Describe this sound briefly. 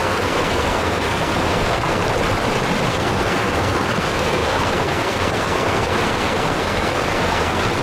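Steady rushing of a shallow river running over stones, an even noise that does not change.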